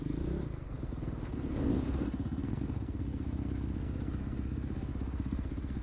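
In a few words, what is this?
motorcycle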